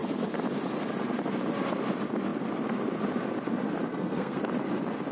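Steady wind rush over the microphone mixed with engine and tyre noise from a moving two-wheeler at riding speed.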